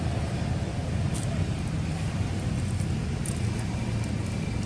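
Steady low rumble of outdoor background noise, with a couple of faint light ticks.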